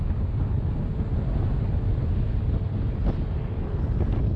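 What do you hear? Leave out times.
Wind buffeting the microphone of a camera on a moving motorcycle, a steady low rush, with the Honda XRV 750 Africa Twin's V-twin engine running underneath at road speed.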